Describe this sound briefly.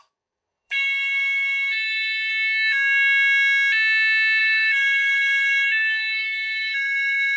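Sonos DC multi-tone fire alarm sounder (Chubb/Esser) stepping through its selectable tones with short gaps between: quick rising sweeps.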